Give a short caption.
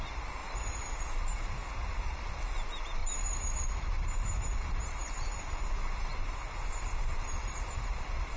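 Small songbirds giving short, high-pitched chirps, repeated irregularly, over a steady low rumble of wind on the microphone.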